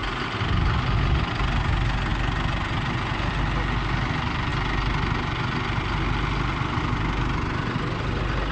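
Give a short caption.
Diesel farm tractor engines idling and running steadily.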